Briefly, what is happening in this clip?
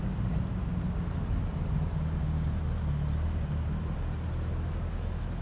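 A motor vehicle's engine running with a steady low hum over street noise.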